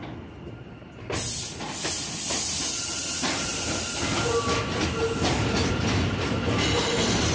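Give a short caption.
New York City subway train on an elevated line, growing louder as it approaches, its wheels clattering over the rail joints.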